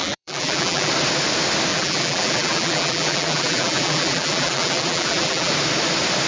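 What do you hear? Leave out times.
Waterfall crashing onto rocks and into a pool: a steady rush of falling water.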